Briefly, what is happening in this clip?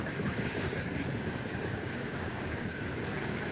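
A 3ES5K Ermak three-section electric freight locomotive passes close by with a heavy freight train of open wagons.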